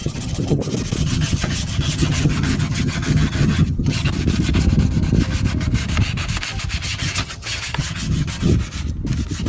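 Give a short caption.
1200-grit sandpaper rubbed by hand over a cloudy plastic headlight lens in quick back-and-forth strokes, cutting back the hazed surface as part of restoring the headlight.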